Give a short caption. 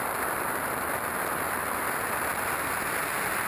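Steady rush of air and motor noise heard by a camera riding on a radio-controlled aircraft in flight.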